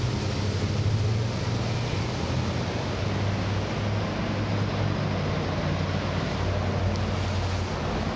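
Steady street-traffic noise: a loud, even hiss with a low, wavering hum of car engines underneath.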